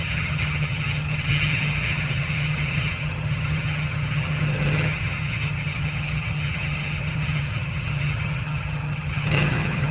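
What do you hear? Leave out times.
Harley-Davidson Sportster 883 V-twin, bored out with a 1250 cc kit, running under way on a custom chopper, a steady deep rumble.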